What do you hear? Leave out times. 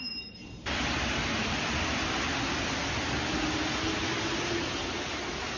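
Paris Métro train running along the platform.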